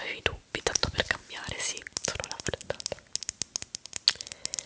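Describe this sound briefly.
A woman whispering close to the microphone, mixed with frequent sharp clicks and scratchy rubbing as a makeup brush and a small tube are worked against the microphone grille.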